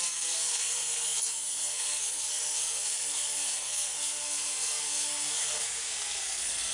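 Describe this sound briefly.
Electric angle grinder grinding down the protruding tips of steel screws driven through a pegboard's wooden framing, its motor pitch sagging and recovering as it bites.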